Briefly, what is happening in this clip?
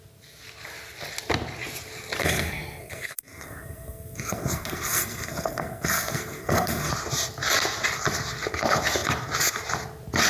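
Hand mixing and pressing crumbly flour dough in a plastic bowl.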